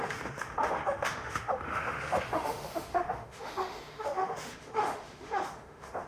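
Labrador retriever puppies squeaking and grunting while nursing, with many short, high little calls one after another.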